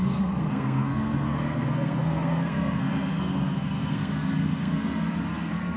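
Speedway sedan race car engines running at speed on a dirt track: a loud, unbroken engine sound whose pitch wavers slightly.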